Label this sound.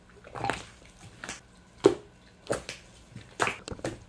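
slime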